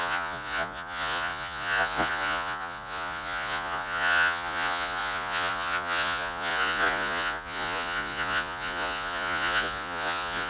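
Handling noise on a foam flying-wing model as it is carried by someone walking: steady rustling and scraping of the airframe against a knitted jumper, with scattered sharp clicks and a louder clatter of knocks near the end.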